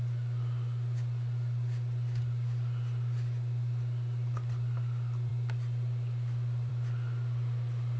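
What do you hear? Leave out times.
A steady low electrical hum picked up by the microphone, with a few faint computer-mouse clicks.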